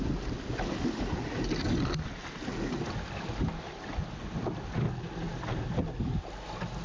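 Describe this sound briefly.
Loud rushing whitewater of a river rapid, heard from a canoe running through it.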